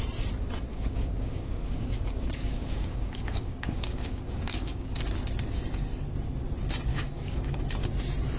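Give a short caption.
Magic: The Gathering cards and a clear plastic sleeve being handled and set down on a table: scattered soft taps and rustles.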